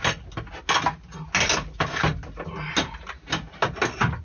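A quick string of sharp knocks and clatters from a cordless drill and hands working against fittings in a cramped boat engine compartment.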